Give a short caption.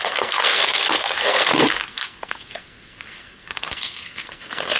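Plastic air-column cushion packaging crinkling and rustling as it is handled and pulled open, with a couple of dull knocks.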